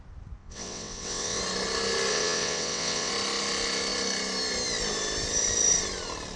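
Handheld electric drill starting up and boring out a large hole. The motor whine rises as it gets up to speed, runs steadily, dips in pitch under load about four seconds in, then winds down and stops near the end.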